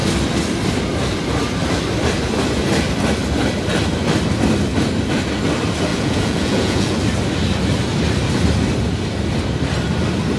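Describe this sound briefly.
Freight train of covered hopper and open hopper cars rolling past close by: a steady rumble of steel wheels on rail, with rapid clickety-clack over the rail joints.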